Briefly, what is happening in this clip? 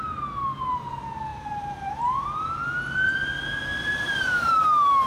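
Police car sirens over city traffic.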